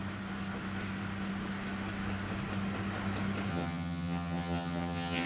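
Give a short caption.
Narrow-gauge Planet diesel locomotive and train.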